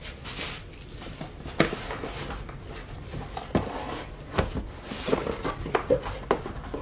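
Cardboard boxes and packing material being handled: a rustle, then a few light knocks and scrapes as a trading-card box is lifted out of a cardboard shipping case and set down on the table.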